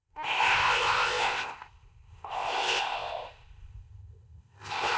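Elephant trumpeting three times, each blast lasting about a second, rising and then falling in pitch, with short pauses between.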